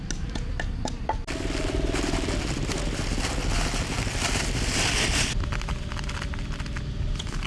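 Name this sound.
knocking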